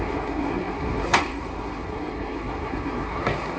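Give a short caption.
Four or five sharp clinks and knocks of kitchen utensils against a pot.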